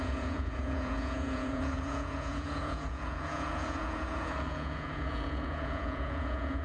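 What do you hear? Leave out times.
KTM X-Bow's turbocharged 2.0-litre four-cylinder engine heard from the open cockpit at racing speed. Its pitch climbs and drops again and again as it pulls through the gears and slows for corners.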